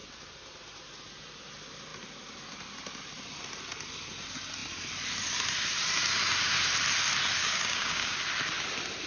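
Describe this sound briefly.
Microace N-gauge model of the Meitetsu KiHa 8000 series train running past on TOMIX track.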